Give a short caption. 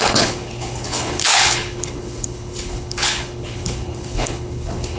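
Diamond painting in progress: a drill pen picks resin drills from a plastic tray and taps them onto the canvas, giving scattered small plastic clicks and taps at irregular intervals, some louder than others. A steady faint hum runs underneath.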